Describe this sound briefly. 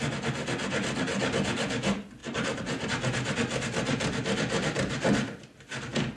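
Rapid, rough rasping scrape, like wood being rubbed or rasped.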